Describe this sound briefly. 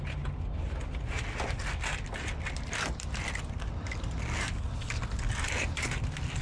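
Irregular crackling, crunching and scraping from an AC hose in corrugated plastic split-loom tubing being pulled and worked free by gloved hands, over a steady low rumble.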